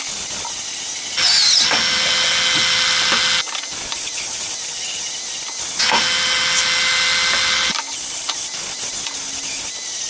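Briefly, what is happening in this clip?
Dremel Versa battery power scrubber, its spin brush running and scrubbing plastic toy parts in soapy water.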